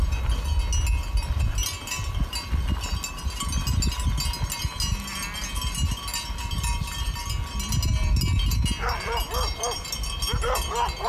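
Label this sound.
dog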